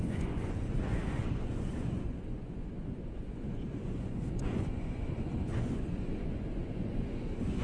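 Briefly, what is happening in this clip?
Airflow buffeting a camera microphone in paraglider flight: a loud, steady low rush of wind with short gusts.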